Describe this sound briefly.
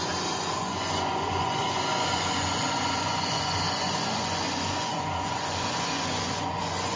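Wood being rubbed and rasped, as in sanding a turned wooden pot, over a workshop machine running with a steady whine.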